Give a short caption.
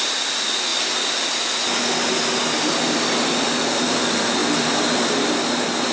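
Handheld high-speed cutoff tool cutting through a steel pin of a conveyor bed chain to take out the excess links. Its whine sags as the wheel bites and recovers.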